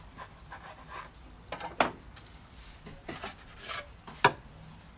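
Wooden pizza peel knocking and scraping against a wood-fired brick oven as a pizza is slid in: scattered knocks and scrapes, loudest about one and a half seconds in and again about four seconds in.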